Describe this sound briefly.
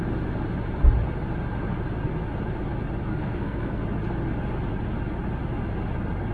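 Steady road and tyre noise from a car cruising on a highway, heard from inside the cabin, with a few short low thumps now and then.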